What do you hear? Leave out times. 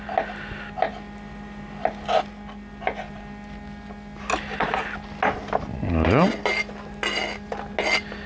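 Kitchen knife slicing cornichons into rings on a hard cutting board.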